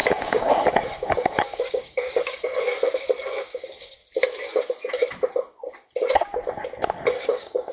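Ginger and garlic sizzling in oil in a steel pot, with a metal ladle stirring and scraping against the pot in a run of quick clicks and scrapes that pause briefly a few times.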